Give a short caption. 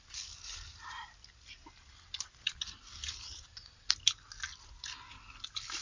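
Scattered clicks and crunches of snail shells knocking together on a plastic tarp as they are handled.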